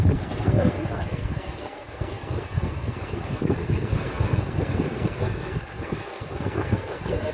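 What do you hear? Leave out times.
Wind buffeting the microphone in gusts: a loud, uneven low rumble.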